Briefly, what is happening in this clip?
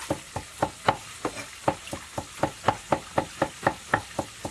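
Kitchen knife chopping on a thick wooden chopping block.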